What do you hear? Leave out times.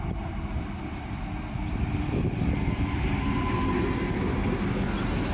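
Adelaide 3000/3100 class diesel railcars running in alongside the platform.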